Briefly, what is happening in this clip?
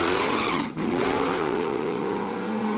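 Drag-race car engines at wide open throttle.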